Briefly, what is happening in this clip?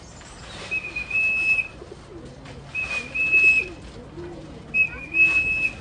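Racing pigeons cooing at the loft.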